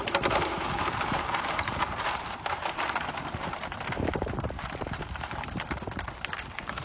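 A big load of plastic ping-pong balls pouring out of a fabric bin into a plastic milk crate: a dense, continuous clatter of many small clicks as the balls hit the crate and each other.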